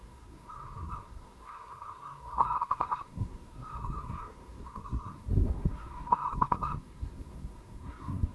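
Zebra dove (perkutut) cooing: drawn-out coos broken twice by quick runs of rapid staccato notes. Some low rumbling bumps come in the middle.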